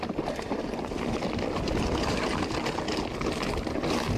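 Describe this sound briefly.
Lapierre Zesty AM mountain bike riding fast down a loose, rocky trail: tyres crunching and clattering over stones and the bike rattling.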